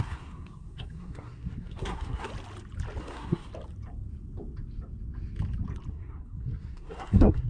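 Hooked redfish splashing at the surface beside a boat as it is fought on rod and line, with a burst of splashing at the start and more splashing about one and a half to two and a half seconds in. Wind buffets the microphone with a low rumble throughout, and there is a sudden loud low burst near the end.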